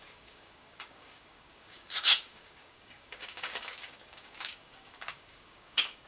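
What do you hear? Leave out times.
Crinkling and rustling of a packet of smoking wood dust being opened and handled.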